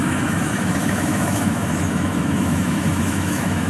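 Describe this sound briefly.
Kubota DC-105X combine harvester's diesel engine running steadily while it cuts and threshes rice, a constant mechanical hum that grows gradually louder as the machine comes closer.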